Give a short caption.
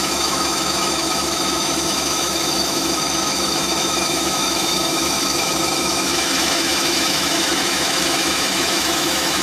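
Einhell TC-SB 200/1 benchtop bandsaw running and cutting a 32 mm oak block: a steady machine sound with held tones under the rasp of the blade in the wood. The blade is a well-worn original Einhell blade, and the cut drifts to one side.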